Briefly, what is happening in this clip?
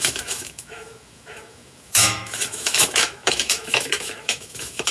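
Paper and small objects being handled and sorted: irregular rustling, crinkling and light clicks.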